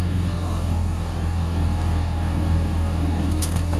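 Diesel engine of a Hitachi tracked excavator running steadily with a low, even hum. A few sharp clicks come in near the end.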